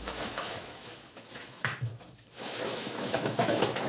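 Woven plastic sack bundle being handled and opened: the sack rustling and small boxed bicycle freewheels tumbling and sliding onto a concrete floor, with a sharp knock at the very start.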